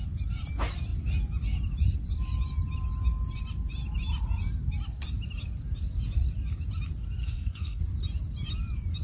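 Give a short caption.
Wind rumbling on the microphone over open water.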